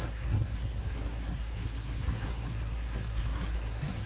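Storm noise aboard a small boat: a loud, steady low rumble of wind with rain beating down.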